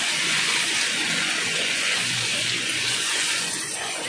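Steady sizzling hiss of black chickpeas, onion and grated coconut frying in a pan while they are stirred with a wooden spatula, easing off a little near the end.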